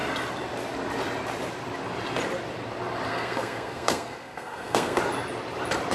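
Boxing gloves striking focus mitts: a quick run of sharp smacks in the second half, over a steady rushing background noise.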